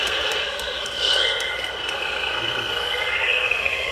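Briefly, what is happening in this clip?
Radio-controlled dumper truck with a Servonaut sound module running loaded.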